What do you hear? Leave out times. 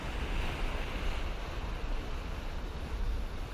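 Wind buffeting the microphone over the steady wash of choppy sea waves.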